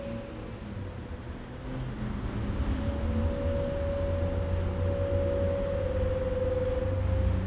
erkrath, kreuzstrasse, st. johannes, mittagsglocken - erkrath, st. johannes kirche, turmheulen
windspiel und verkehrsdröhnen im glockenturm, mittags
soundmap nrw: social ambiences/ listen to the people - in & outdoor nearfield recording